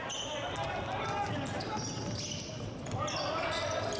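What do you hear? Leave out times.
Basketball dribbled and bouncing on a hardwood gym floor during play, with players calling and shouting, all echoing in a large hall.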